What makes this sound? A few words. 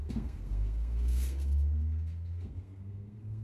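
electric train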